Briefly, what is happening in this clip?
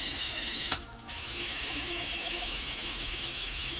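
Lego Technic 8297 Off-Roader's electric motors and plastic gear train switched on with a click and running with a steady high whir.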